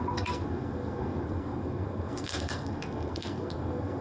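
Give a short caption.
Crab leg shell cracked and snapped apart by hand: a few short sharp cracks.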